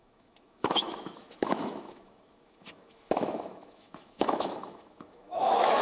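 Tennis ball struck by rackets in a short rally, about five sharp hits spaced roughly a second apart. Crowd applause breaks out near the end as the point finishes.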